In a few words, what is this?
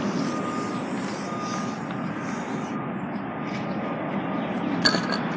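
spray can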